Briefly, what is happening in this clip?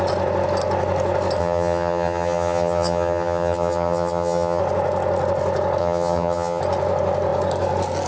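Pickup truck engine idling steadily.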